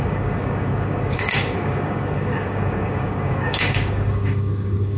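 A metal spoon clinking against a small glass bowl and the plate as fried shallots are spooned out: two short bursts of clinks, about one and a half seconds in and again near four seconds in, over low room noise.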